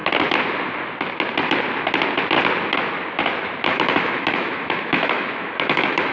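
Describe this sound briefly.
Aerial fireworks display.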